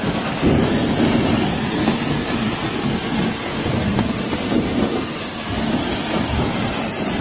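A firework fountain hissing steadily as it sprays sparks, dying away abruptly near the end.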